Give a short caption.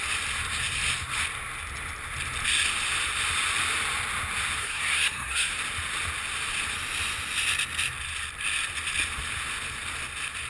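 Wind rushing over an action camera's microphone on a fast downhill run, mixed with the steady hiss and scrape of edges sliding over packed, groomed snow. It swells and eases with speed and turns, with a few sharp knocks.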